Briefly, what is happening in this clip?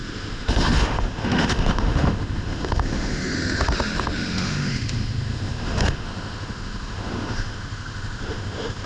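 Off-road vehicle engine running steadily at idle, with a few brief louder bursts of noise now and then.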